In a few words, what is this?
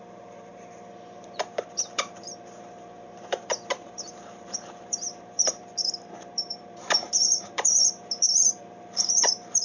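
nestling bird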